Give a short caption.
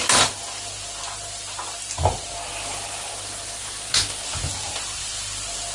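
Kitchen knife slicing a raw potato into thick rounds on a plastic cutting board.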